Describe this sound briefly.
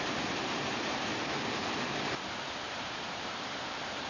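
Mountain stream rushing and cascading over granite boulders.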